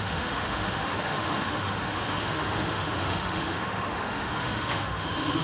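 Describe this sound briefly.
Wood lathe running with a low steady hum while a hand-held turning chisel cuts into the spinning wooden cylinder, giving a continuous scraping hiss.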